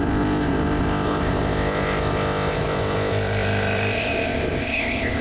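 Yamaha WR155's single-cylinder engine through a GP7 Max 4.1 aftermarket exhaust, revving up steadily for about four seconds. Then the throttle is shut and the exhaust gives an irregular 'tak tak tak' of pops and crackles on deceleration.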